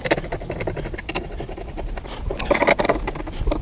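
Hand screwdriver driving screws through a steel mobile-base corner bracket into plywood: irregular scratchy turning strokes and small clicks, a little louder about three quarters of the way through.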